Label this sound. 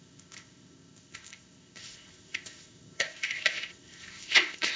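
mixing bowl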